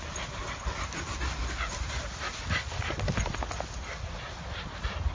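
A dog panting, with irregular short rustles and clicks.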